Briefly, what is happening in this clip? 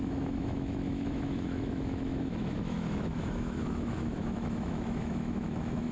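Racing kart engine running hard at speed, heard from the driver's seat: a steady drone whose pitch rises and dips a little through the corners, over a rush of noise.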